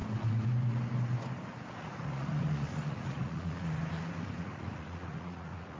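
Low, steady hum of a car heard from inside the cabin, louder for the first second and a half and then a little quieter.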